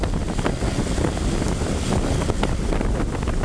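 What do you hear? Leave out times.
Strong wind buffeting the microphone over the steady run of an Amphibex amphibious dredge pumping slurry out through its discharge pipe, with the rush of the slurry jet splashing down into the sea.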